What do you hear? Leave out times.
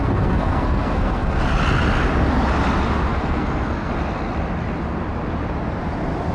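Road traffic: a low truck diesel rumble.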